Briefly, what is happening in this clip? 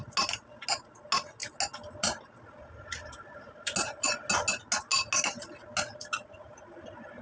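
A spoon clinking and scraping against a glazed ceramic bowl of cornflakes and milk: quick, irregular sharp taps, some in clusters.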